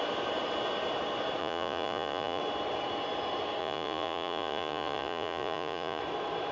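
Norfolk Southern freight train running steadily: a continuous rolling rumble with several steady high whining tones over it.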